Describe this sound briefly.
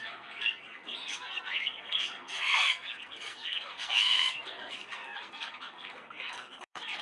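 Many caged parrots and finches calling at once: a continuous mix of squawks and chirps, with sharper, louder calls standing out now and then.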